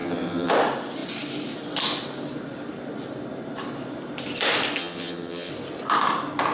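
Magnets and small plastic pieces clicking onto a stainless-steel refrigerator door: about five sharp snaps, each with a short metallic ring.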